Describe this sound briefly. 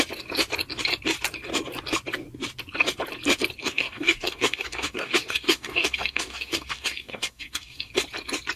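A person chewing food: a dense, fast run of clicking mouth sounds.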